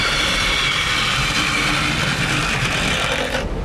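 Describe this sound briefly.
Green (wet) butternut bowl blank on a wood lathe being cut with a gouge.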